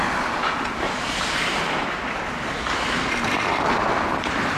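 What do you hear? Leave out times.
Ice hockey play: skate blades scraping and carving across the ice, with scattered sharp clacks of sticks and puck.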